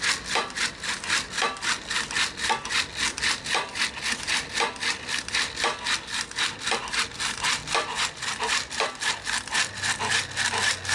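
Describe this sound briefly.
Hand-squeeze generator flashlights being pumped by the oscillating lever of a two-stage pendulum oscillator, their gear trains and small dynamos whirring in a fast, steady run of clicks as each squeeze spins the generators and lights the LEDs.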